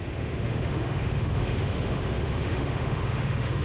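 Steady low rumble, with a few faint short high chirps.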